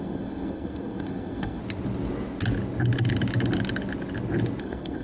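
Metal clicks and light rattling from an engraving ball vise being handled as its jaws are slid along the T-slot and clamped at a new position: one sharp click about halfway through, then a couple of seconds of small clicks.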